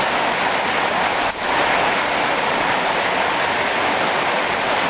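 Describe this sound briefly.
Steady rain falling, an even, dense hiss without let-up.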